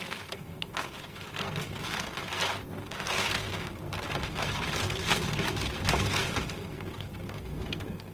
Soundscapes > Indoors
Wind & Rain on Window
Recording of a stormy night with rain lashing against the window. Recorded on phone.
atmospheric, field-recording, rain, rain-on-window, storm, stormy, weather, wind-howling